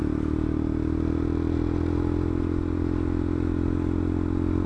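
Yamaha Byson FZ16's single-cylinder four-stroke engine, fitted with a Tiger carburettor, running steadily at a constant cruising speed.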